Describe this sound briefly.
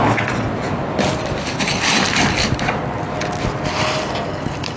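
A plastic bucket of loose bonsai substrate being picked up and handled.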